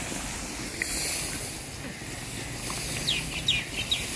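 Outdoor background with a steady hiss, and a short run of quick, high bird chirps about three seconds in.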